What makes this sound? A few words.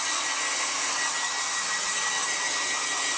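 hair dryer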